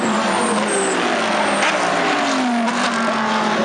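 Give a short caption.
A pack of GT3 race cars, led by an Audi R8 LMS with a Lamborghini Gallardo GT3 among them, passing close by at high revs. Several engines overlap, their pitches falling and rising through gear changes.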